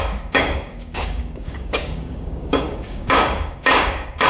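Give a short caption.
Hammer blows on a cam bearing removal tool, driving a cam bearing out of a Ford FE 390 V8 block.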